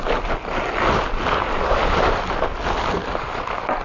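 Plastic mailer bag being torn open and packing paper being unwrapped and crumpled: irregular crinkling and rustling, with a sharp rip at the start and another louder crackle a little past halfway.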